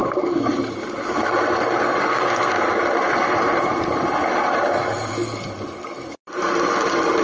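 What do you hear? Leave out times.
Underwater sound of scuba divers exhaling through their regulators.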